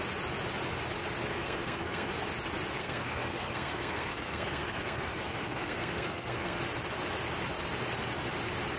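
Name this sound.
crickets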